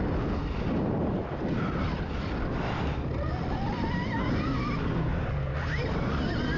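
Stark Varg electric motocross bike being ridden hard on a dirt track, its motor whine rising in pitch several times as it accelerates, under heavy wind buffeting on the camera microphone.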